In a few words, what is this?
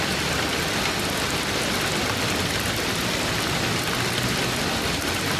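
rain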